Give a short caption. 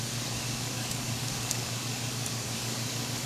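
Steady whir of cooling fans with a constant low hum, from an amplifier test bench while an amp is run on a dyno load toward clipping.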